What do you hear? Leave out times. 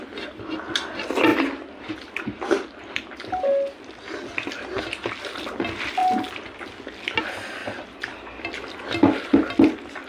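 Eating by hand from a steel plate: fingers mixing rice and chicken gravy make soft wet sounds, with many small clicks of hand and food against the metal and some chewing.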